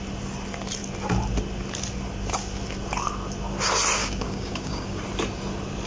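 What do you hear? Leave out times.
Close-up mouth sounds of a person chewing and biting into a nasi kandar meal of rice and fried chicken. Quiet chewing is broken by scattered crunches at irregular intervals.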